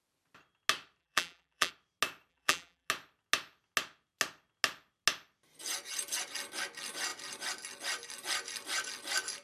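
Hand hammer blows on the hot steel of a herb-chopper blank on the anvil: about a dozen sharp ringing strikes, a little over two a second. Then fast rasping strokes of a file on the steel.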